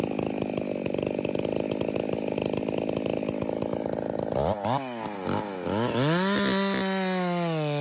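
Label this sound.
chainsaw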